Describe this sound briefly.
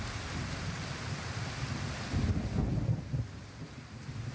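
Heavy tropical rain pouring steadily onto the ground and tree leaves.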